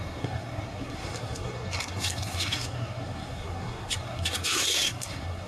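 Foil-lined paper lid of a cup ramen being bent back and folded, a brief crinkling rustle about four and a half seconds in, with lighter rustles a couple of seconds before, over a faint steady hum.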